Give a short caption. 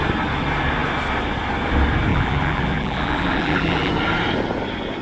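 Class 150 Sprinter's underfloor Cummins diesel engines revving hard as the unit pulls away.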